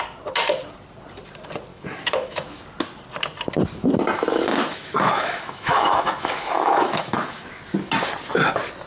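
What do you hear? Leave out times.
Steel spanner and motorcycle rear suspension parts clinking, knocking and scraping irregularly as the rear shock is worked into its mounting to line up the bolt.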